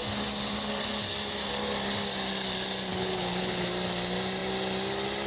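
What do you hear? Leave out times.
Light Limited Super Stock pulling tractor's turbocharged diesel engine running flat out at a high, steady pitch while dragging the weight-transfer sled.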